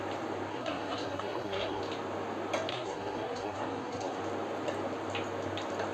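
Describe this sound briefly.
Sattu puris deep-frying in hot oil in a kadhai: a steady sizzle with scattered crackling pops, over a low steady hum.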